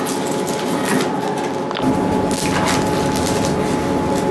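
Soft scraping and light knocks of canvases and cardboard sheets being leafed through in a stack, a few short faint clicks spread across a quiet background.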